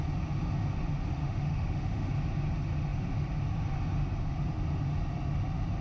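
Steady deep rush of air heard inside a DG-800 sailplane's cockpit in fast ridge-soaring flight, loud and even throughout.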